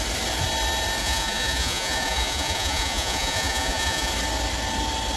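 Hair dryer running steadily: an even airy hiss over a low hum, with a thin steady whine from its motor.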